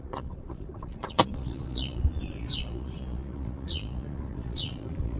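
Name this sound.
wrench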